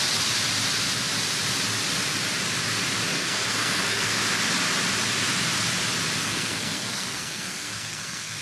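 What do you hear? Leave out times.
Ocean drum.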